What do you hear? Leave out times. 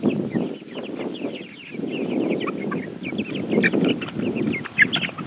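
A flock of hens clucking and chattering, many short calls overlapping, as they crowd in to be fed.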